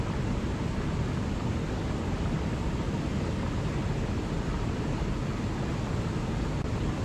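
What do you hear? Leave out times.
Small waterfall pouring over rocks into a mountain stream.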